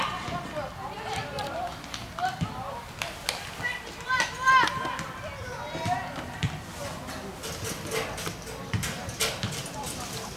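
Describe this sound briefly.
Young football players shouting and calling out across the pitch during play, with running footsteps and a few dull thuds.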